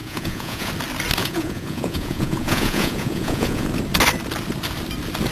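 Mountain bike riding over a rough trail: a steady rumble and rattle from the tyres and the jolting camera, with sharp knocks as the bike hits bumps, the loudest about four seconds in.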